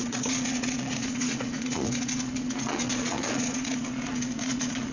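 Chocolate vermicelli sprinkles scattered by hand onto a meringue topping: a faint, scattered light patter and small ticks, over a steady low hum.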